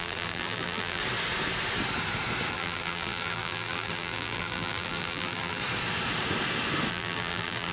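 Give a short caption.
Steady cabin noise of a car driving slowly on a packed-sand road: an even rush of tyre, engine and air noise heard from inside the car.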